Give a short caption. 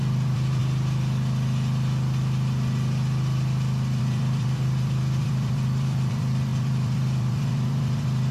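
Air compressor running with a steady low hum while supplying an air line for flushing an air-conditioner condenser.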